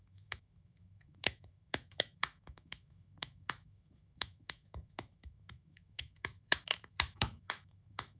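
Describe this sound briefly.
Toy packaging being torn open by hand.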